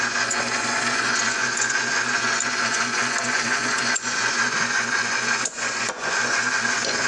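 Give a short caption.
The small electric motor and hydraulic pump of a homemade copper-rivet press running steadily.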